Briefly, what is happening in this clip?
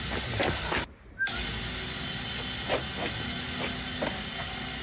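Footsteps and a dog's paws on asphalt: light, scattered taps and clicks over a steady background hiss.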